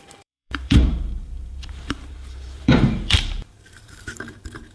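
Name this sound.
metal parts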